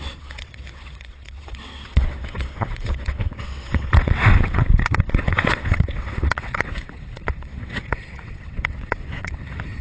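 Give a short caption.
Wind and water rushing past a head-mounted action camera while windsurfing.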